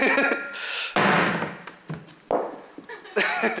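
A heavy volcanic bomb, a block of rock, dropped onto the stage floor, landing with one loud thud about a second in that rings on in the hall, followed by a lighter knock.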